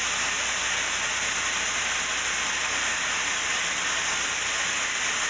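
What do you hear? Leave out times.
Steady hiss of steam in the cab of a narrow-gauge K-36 2-8-2 steam locomotive, with no exhaust beat and a few faint knocks.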